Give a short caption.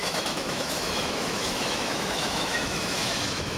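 Intermodal freight train's double-stack well cars and trailer flatcars rolling past close by: loud, steady wheel-and-rail noise with a regular clickety-clack of wheels over the track.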